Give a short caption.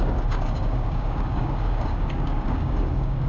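Steady low wind rumble on the microphone of a bicycle-mounted camera while riding, mixed with tyre and road noise and the sound of motor traffic on the street, with occasional short knocks from bumps in the pavement.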